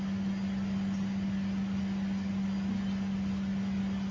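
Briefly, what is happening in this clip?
A steady low hum at one pitch, with a faint rumble beneath it.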